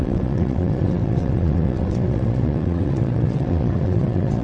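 Steady low mechanical hum, like a fan or ventilation unit running, with a few faint light ticks over it.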